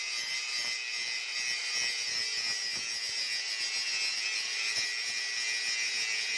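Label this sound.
angle grinder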